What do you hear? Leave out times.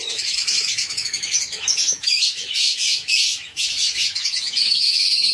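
Lovebirds chattering: shrill, rapid, high-pitched calls in long bouts, breaking off briefly several times.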